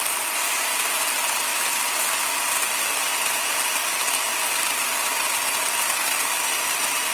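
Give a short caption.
Chainsaw running steadily with a high, even motor sound as its bar carves away wood from a thick bonsai trunk.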